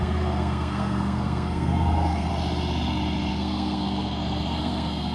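76 Series LandCruiser's engine running under load as it climbs a dirt track, a steady low drone that swells briefly about one and a half seconds in.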